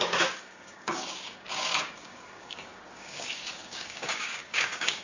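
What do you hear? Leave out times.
Scissors snipping through paper in a series of short, separate cuts.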